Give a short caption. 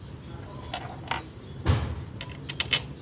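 Irregular metallic clinks and knocks as a water pump's metal housing is handled and fitted against an electric motor's flange and shaft.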